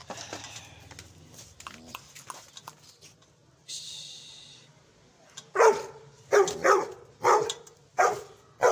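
A young Gull Terr dog barking: about six loud, sharp barks in quick succession, starting about two thirds of the way through.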